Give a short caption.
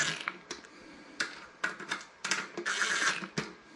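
Cordless brushless impact driver hammering in short bursts as it snugs up the screws that hold a hard drive through the bottom of a sheet-metal recorder case.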